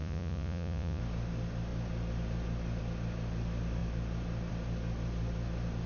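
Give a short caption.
Steady low hum with a faint even hiss, unchanging throughout, with no other events.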